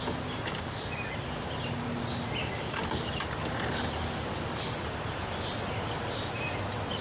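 Outdoor background with scattered short bird chirps, and a few sharp plastic clicks about two and a half seconds in as the cigarette lighter and its wiring connector are worked loose from the car's centre console.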